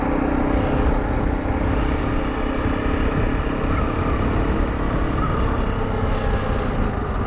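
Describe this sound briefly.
Honda CRF300 Rally's single-cylinder engine running steadily while riding, freshly rebuilt, with a low wind rumble on the microphone.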